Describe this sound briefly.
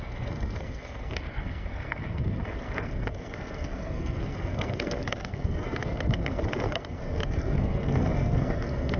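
Mountain bike rolling fast down a dirt and gravel trail: tyres running over loose stones with many small clicks and rattles from the bike, under heavy wind rumble on the microphone that swells and eases with speed.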